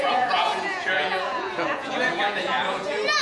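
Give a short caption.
Several people talking at once: steady overlapping chatter in a room.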